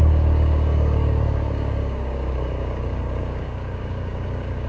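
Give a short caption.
Exhaust of a 2016 Volvo XC70's 2.5-litre turbocharged five-cylinder engine at the tailpipes.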